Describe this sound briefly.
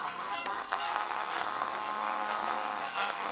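Rally car engines revving and accelerating hard, their pitch rising and falling.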